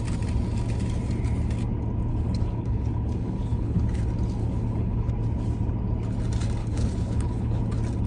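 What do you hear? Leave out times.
Steady low rumble of a car idling, heard from inside the cabin, with a faint steady high tone and occasional light rustles and clicks of paper food wrappers.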